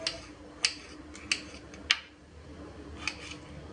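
Kitchen knife dicing tomato on a cutting board: sharp taps of the blade hitting the board, about one every half second, with a longer gap near the end.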